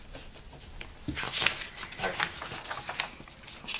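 Pencils scratching on paper and pages rustling at a table, in short irregular strokes, with a soft low thump about a second in.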